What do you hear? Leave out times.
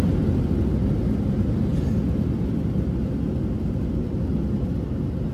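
Cabin noise of a Boeing 737 landing.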